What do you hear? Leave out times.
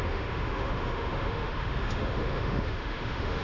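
Steady rush of wind and road noise from a moving vehicle carrying the camera, heavy low rumble throughout.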